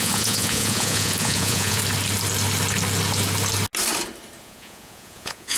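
Eggs frying in a pan, a steady crackling sizzle over a low hum, which cuts off abruptly about three and a half seconds in. Near the end, a knife scrapes butter across toast.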